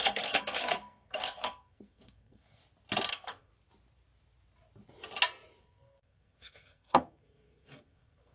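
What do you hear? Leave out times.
Hand work on small hard engine parts: scattered clicks and knocks as parts are handled, with soft rubbing.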